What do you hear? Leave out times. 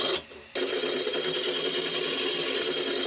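A hand file scraping along the edge of a steel machete blade held in a vise, filing in the edge bevel.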